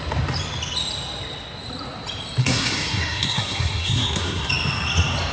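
Indoor volleyball rally: athletic shoes squeaking on a hardwood court, with sharp smacks of the ball being hit, the strongest about two and a half seconds in.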